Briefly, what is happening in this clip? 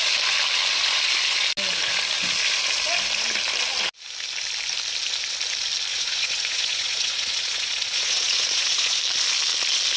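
Whole fish frying in hot oil in a metal wok: a steady sizzle.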